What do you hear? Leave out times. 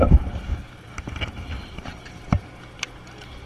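Rumbling boat and water noise with a couple of heavy thumps from handling of a baitcasting rod and reel.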